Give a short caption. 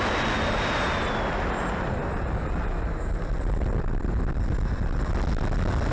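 Loud wind buffeting on the onboard camera microphone of a multi-propeller RC plane in fast flight, mixed with the plane's motors and propellers.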